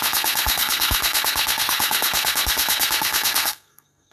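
3D-printed airsoft AR-15 electric gun with a version 2 gearbox firing on full auto: a rapid, even stream of shots from the motor and gearbox cycling. It cuts off suddenly about three and a half seconds in.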